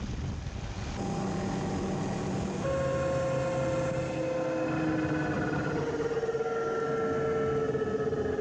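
Helicopter engine and rotor winding down after landing: a steady mechanical running sound carrying several whines that slowly fall in pitch.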